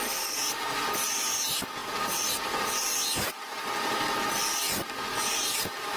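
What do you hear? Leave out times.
Stainless steel knife blade ground on a spinning grinding wheel.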